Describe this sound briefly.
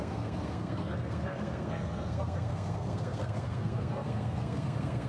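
Engines of a pack of winged dirt-track modified race cars running around the speedway: a continuous loud drone whose pitch rises and falls as the cars accelerate out of the turns and pass.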